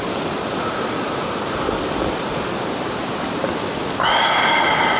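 Steady rushing of a mountain stream. About four seconds in comes a brief tonal sound that fades out over about a second.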